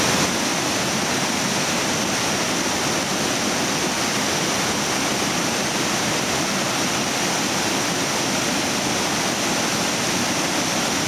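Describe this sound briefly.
Floodwater pouring through the open gates of a lake dam and over boulders below it: a steady, loud rush of whitewater at high water.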